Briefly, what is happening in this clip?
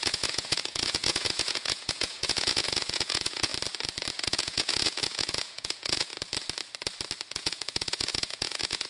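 Cannon Sea Creatures firework fountain burning: a dense, fast crackling of exploding sparks.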